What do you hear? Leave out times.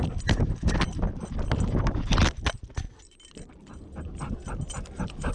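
Golden retriever panting fast and rhythmically close to the harness-mounted camera.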